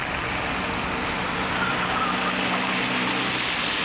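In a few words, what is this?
car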